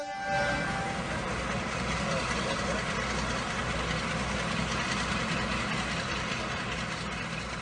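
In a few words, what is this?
diesel locomotive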